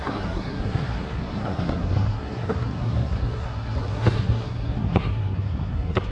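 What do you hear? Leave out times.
Nike True Grip basketball hitting an outdoor court: about seven sharp knocks at irregular spacing, over a steady low rumble of traffic.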